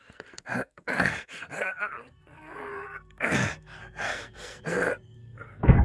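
A person's breathy gasps and groans, a string of short heavy breaths and moans, some falling in pitch, with a louder, deeper one about five and a half seconds in.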